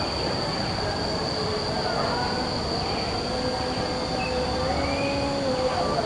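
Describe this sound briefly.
Insect buzzing steadily at one high pitch, with a few faint short chirps and low wavering tones underneath.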